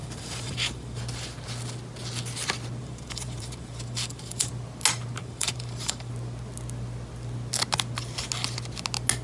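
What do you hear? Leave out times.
Stiff old trading-card cardboard being handled and a slab of still-sticky pack gum being peeled off a sticker card: scattered sharp clicks and snaps with a few short scraping, tearing stretches.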